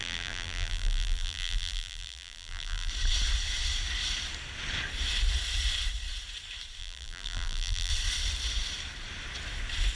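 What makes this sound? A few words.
skis on snow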